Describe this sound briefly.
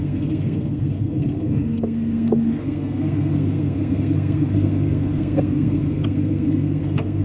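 Steady low machinery rumble and hum, with a few faint ticks.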